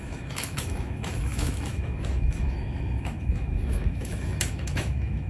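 A basset hound chewing dry cereal rings, with scattered short, sharp crunches and clicks.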